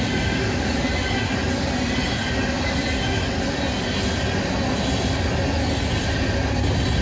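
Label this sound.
freight train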